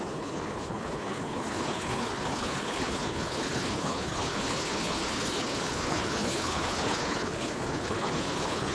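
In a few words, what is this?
ocean surf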